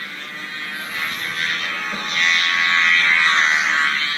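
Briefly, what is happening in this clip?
Two-stroke glow engine of a control-line stunt model airplane buzzing at high pitch as it flies its circles.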